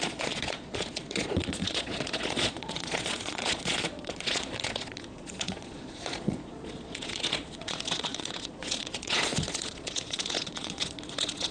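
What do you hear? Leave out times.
Plastic packaging crinkling and rustling as it is handled, a steady stream of sharp crackles throughout.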